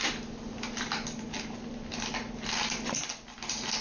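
Light clicks and clinks of small copper rivets and washers being handled, several a second and irregular, over a steady low hum.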